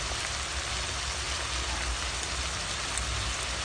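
Spinach, chicken breast and fried tofu sizzling in a pan with a little added water: a steady, even hiss over a low hum.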